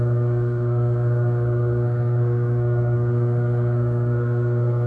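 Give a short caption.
Electric potter's wheel motor running with a steady hum while clay is thrown on the spinning wheel head.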